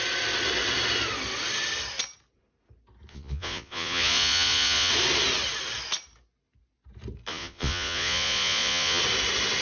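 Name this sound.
cordless drill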